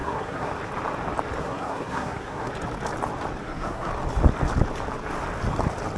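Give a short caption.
Electric mountain bike's tyres rolling over coarse gravel: a steady rushing noise mixed with wind on the microphone, with scattered knocks and rattles as the bike hits stones.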